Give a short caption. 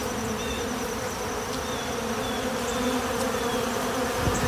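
Swarm of honey bees buzzing as a steady hum around an open feeder of sugar water, a sign of bees robbing the feed.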